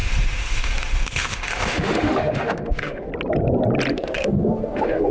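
Water rushing down a waterslide, then a splash into a pool about one and a half seconds in. After the splash comes muffled underwater bubbling and churning, heard from below the surface.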